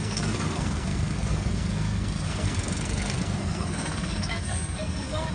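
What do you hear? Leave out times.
Steady low rumble of Disneyland Autopia ride cars' small gasoline engines as the cars are driven slowly along the track.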